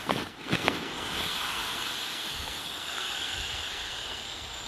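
Air hissing steadily through the valve of an inflatable sleeping mat as a pump sack is pressed to blow it up, with a thin high whistle in the hiss. Fabric rustles and a knock or two come in the first second, before the hiss starts.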